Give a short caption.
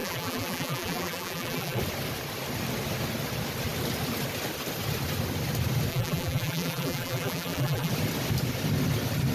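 Heavy thunderstorm rain pouring steadily as gusty wind tosses the trees.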